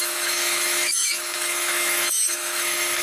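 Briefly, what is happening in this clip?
Table saw with a 7/8-inch dado stack running steadily, cutting a row of box-joint notches in a board.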